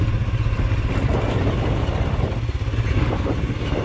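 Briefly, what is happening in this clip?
Royal Enfield Himalayan's single-cylinder engine running at low speed on a rocky dirt track, with wind and tyre noise.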